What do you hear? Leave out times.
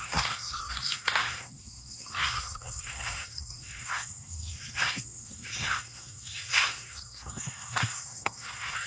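Insects droning steadily at a high pitch, with short sharp chirps scattered irregularly throughout.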